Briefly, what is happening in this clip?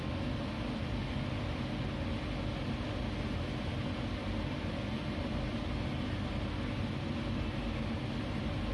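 Twin-head conveyor-bed laser cutting machine running while cutting fabric: a steady droning machine hum with a constant low tone.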